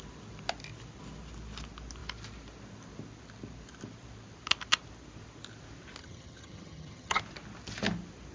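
A few small sharp clicks and taps of plastic as caps are pulled off and small plastic makeup containers are handled, the loudest pair about four and a half seconds in, over a quiet room hum.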